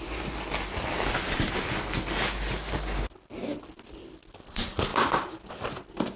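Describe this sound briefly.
Nylon rucksack fabric rustling and scrunching as the packed bag is pressed down and handled.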